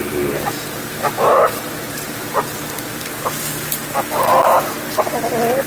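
Chickens clucking in short bursts, about a second in and again near the end, ending with a wavering call. A sharp click cuts through the second burst.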